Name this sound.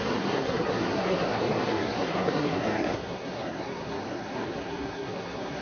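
river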